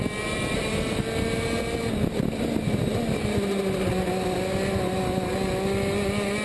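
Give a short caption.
125 cc two-stroke KZ2 shifter kart engine at racing pace, its note repeatedly dropping and climbing again through the corners, over a constant rush of wind and track noise.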